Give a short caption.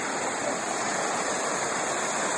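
Rushing water of a mountain river pouring over a waterfall.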